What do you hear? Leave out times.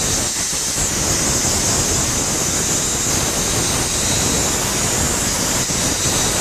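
Homemade soda blaster, an air blow gun siphoning baking soda through a clear hose, blasting a carburetor float bowl: a loud steady hiss of air and soda.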